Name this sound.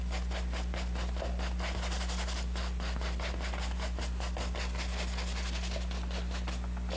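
paintbrush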